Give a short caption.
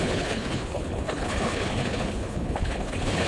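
Freight train of tank cars, covered hoppers and boxcars rolling past, loud and steady. The wheels click in a regular rhythm over the rail joints.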